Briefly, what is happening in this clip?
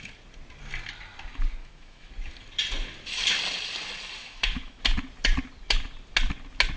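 Manure fork scraping and clattering on a stall floor while mucking out straw bedding.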